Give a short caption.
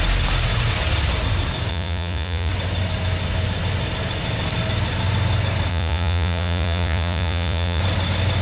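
A 1969 Ford Capri 1600 XL's four-cylinder engine ticking over at a steady idle, a low, even hum.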